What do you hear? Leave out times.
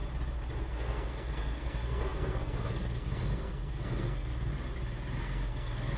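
Toyota AE86's engine breathing through Keihin FCR flat-slide race carburettors, running steadily just after start-up as the car is backed out.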